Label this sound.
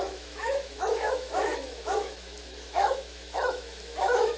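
dog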